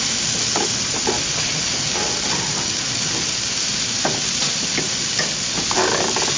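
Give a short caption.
Chicken leg quarters sizzling steadily over hot charcoal, with scattered clicks and scrapes of metal tongs against the grill grate as the pieces are moved and turned.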